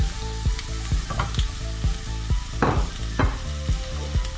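Sliced potatoes and onion sizzling and crackling in hot olive oil in a frying pan, while a wooden spoon stirs them, scraping loudly against the pan twice about three seconds in.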